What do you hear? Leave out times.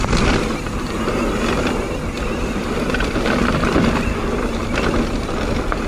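Mountain bike riding fast down a dirt trail: tyres rolling over dirt and rocks, with the bike rattling and knocking over bumps and a steady rush of wind noise.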